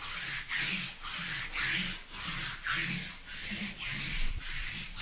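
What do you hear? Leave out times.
A few light clicks.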